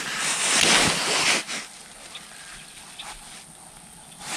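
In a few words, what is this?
boat hatch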